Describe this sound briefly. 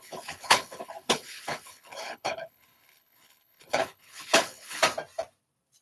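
A metal wok knocking and scraping on the stovetop while being wiped out with paper towels.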